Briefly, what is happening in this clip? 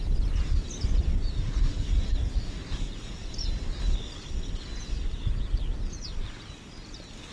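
Wind gusting over the microphone in uneven rumbling buffets, with small birds chirping and singing in short calls throughout.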